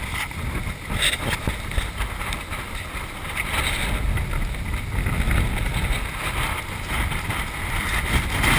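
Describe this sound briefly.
Water splashing and sloshing in shallow floodwater on a wet road, with wind buffeting the microphone.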